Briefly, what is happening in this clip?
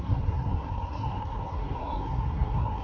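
Low rumble of a running motor vehicle, with a steady high whine throughout.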